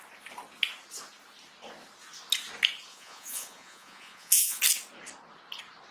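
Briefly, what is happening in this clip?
Close-miked wet mouth sounds of a man eating rice and mutton curry by hand.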